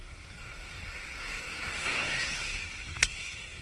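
Surf washing up the sand, its foam hissing and swelling about two seconds in, over a steady rumble of wind on the microphone. A single sharp click comes about three seconds in.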